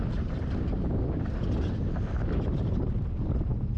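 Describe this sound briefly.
Mountain bike riding down a rough downhill trail: wind rushing over the GoPro's microphone, with the tyres rumbling over dirt and frequent rattling clicks and knocks from the bike.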